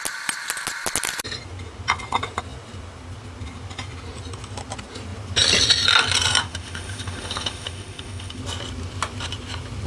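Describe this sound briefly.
Ceramic tiles being handled.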